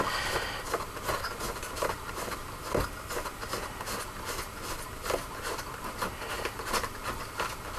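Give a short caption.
Small, irregular clicks and scrapes of fingers turning a plastic tilt-adjustment screw into the underside of a plastic portable LED projector, with a couple of louder handling knocks.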